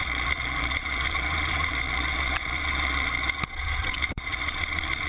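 Timberjack 201 log skidder's diesel engine running steadily, heard loud and close from right beside the machine's exhaust stack.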